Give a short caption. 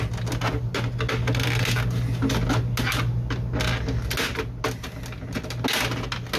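Irregular plastic clicks, snaps and rattles as the clips of a Canon Pixma MG5520 printer's control panel are pressed and the panel is pried and handled, over a steady low hum.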